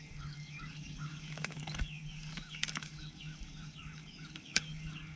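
Small birds chirping and twittering over a steady low hum, with sharp clicks about two and a half and four and a half seconds in.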